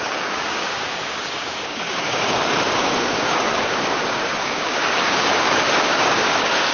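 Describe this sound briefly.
Ocean waves breaking and washing onto the shore.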